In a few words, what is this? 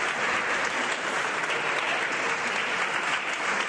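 applause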